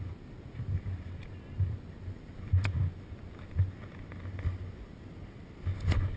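Skis thumping and rumbling over packed mogul snow, heard as a muffled low rumble through a GoPro's housing. There is a sharp knock about two and a half seconds in and another near the end.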